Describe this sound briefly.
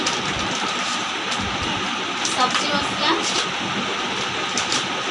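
Plastic shopping bag and packets crinkling and rustling in short scattered spells as groceries are taken out, over a steady background hiss.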